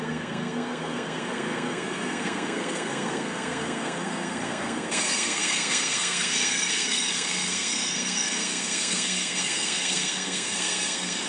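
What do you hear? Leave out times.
CrossCountry Voyager diesel multiple unit pulling away under power, its underfloor diesel engines giving a steady drone as the carriages roll past.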